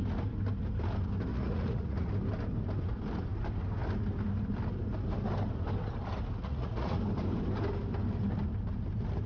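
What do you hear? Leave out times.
Narrow gauge 2-6-2 steam tank engine running along the line, heard from its cab: a loud, steady running noise with a dense stream of small knocks and clatter.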